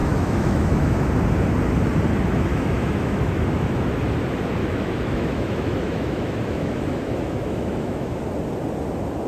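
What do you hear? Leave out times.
Pacific Ocean surf breaking on a sandy beach: a steady low rush of waves.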